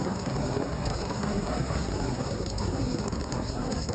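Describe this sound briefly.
Steady rush of wind on the microphone and tyre noise from a bicycle riding along a road.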